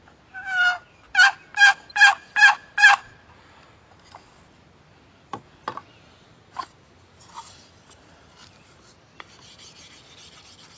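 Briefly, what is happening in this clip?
Wooden turkey box call, its lid freshly chalked, played in a short series: a lower lead-in stroke.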